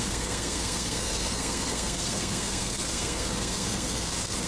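Chopped garlic sautéing in melted butter in a nonstick sauté pan: a steady, gentle sizzle with fine crackling as it is stirred with a silicone spatula.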